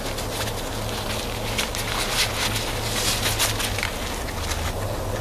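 Irregular rustling and crinkling of a tarp being pulled and folded by hand, mixed with shuffling in dry leaf litter, with one sharp click about one and a half seconds in.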